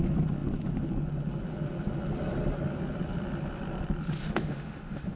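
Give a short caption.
Mountain bike riding fast along a dirt and gravel forest trail: a steady low rumble of the tyres rolling over the track, with scattered small clicks and rattles from stones and the bike.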